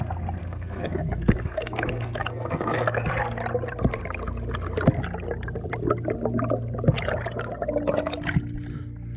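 Bubbling, gurgling and crackling water picked up by an underwater camera, with air bubbles rising past it. The dense crackle thins out near the end.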